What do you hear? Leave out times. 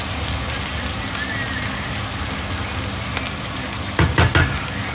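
Food sizzling steadily in a frying pan while being stirred.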